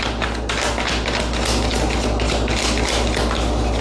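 A deck of tarot cards being shuffled by hand: a quiet, continuous run of small irregular card flicks and clicks.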